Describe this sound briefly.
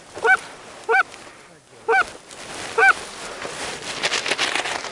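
Canada geese honking.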